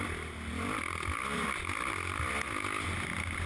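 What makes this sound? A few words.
ATV engine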